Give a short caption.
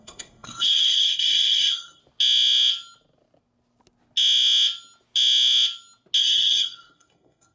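Fire alarm keypad sounders on a Honeywell Vista panel beeping in the temporal-three fire evacuation pattern.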